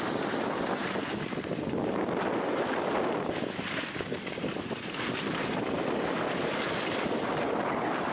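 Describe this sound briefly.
Wind rushing over the camera microphone with skis scraping over snow during a downhill ski run.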